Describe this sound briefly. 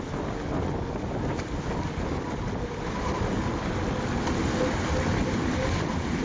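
U-5 Graham Trucking unlimited hydroplane's turbine engine running at speed on the water.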